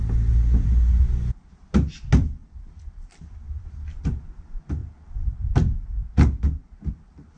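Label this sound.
knocking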